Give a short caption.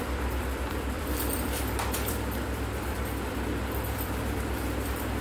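A steady low hum runs underneath.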